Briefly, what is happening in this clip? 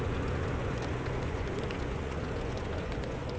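A motor vehicle passing on a wet street in the rain.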